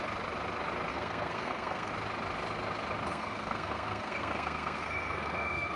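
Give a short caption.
A fire truck's diesel engine runs steadily as the truck manoeuvres.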